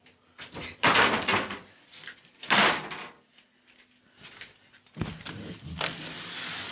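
Rustling and knocking as the phone is moved about, with one sharp knock about two and a half seconds in. A door opens with a sudden thud about four and a half seconds in, followed by a steady outdoor hiss.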